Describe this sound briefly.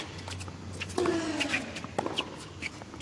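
Tennis ball struck back and forth by racquets in a baseline rally.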